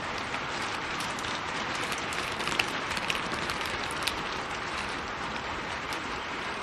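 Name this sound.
rain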